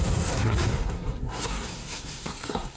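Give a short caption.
Paper rustling and crinkling in irregular bursts as hands pull gifts out of a paper gift bag packed with tissue paper.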